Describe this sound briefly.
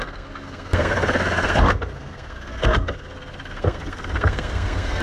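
Helicopter engine and rotor running steadily.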